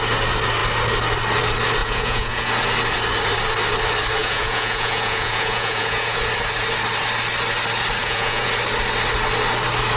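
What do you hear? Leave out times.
Turbocharged Toyota Avanza running at road speed, with a steady engine tone and road noise.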